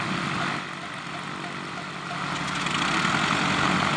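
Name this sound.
aircraft engine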